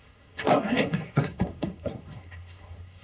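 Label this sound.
batter stirring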